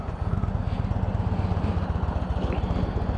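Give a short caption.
Indian Thunder Stroke 111 V-twin running at low revs with a steady, even beat.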